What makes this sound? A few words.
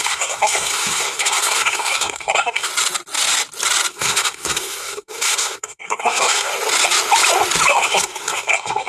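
Furby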